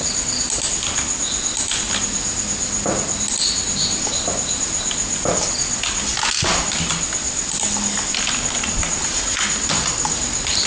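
Scattered clicks of a computer mouse and keyboard, irregularly spaced, with the sharpest click about six and a half seconds in, over a steady faint hiss with a thin high whine.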